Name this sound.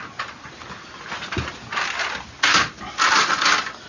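handling noise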